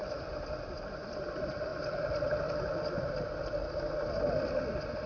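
Boat engine running, heard underwater through a submerged camera: a steady hum with a light, regular ticking.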